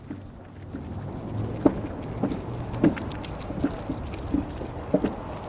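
Liquid sloshing and splashing, with a few sharp knocks.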